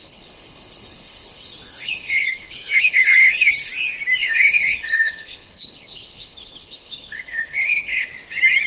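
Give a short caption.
Small birds chirping in quick twittering flurries.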